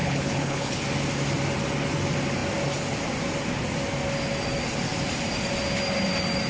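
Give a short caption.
An automatic UV varnishing and calendering machine running: a steady mechanical noise of conveyor belts, rollers and cooling fans.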